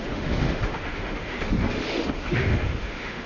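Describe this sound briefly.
Mountain bike ridden at speed down a rough trail: tyres rumbling over the ground with constant irregular rattling and knocking from the bike.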